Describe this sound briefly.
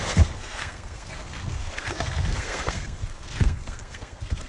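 Creek water rushing and splashing against a plastic kayak's bow as it runs through a riffle, with wind buffeting the microphone.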